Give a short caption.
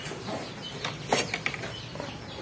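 A few short metal scrapes as a rusty hand saw is handled and its teeth filed against a wooden bench.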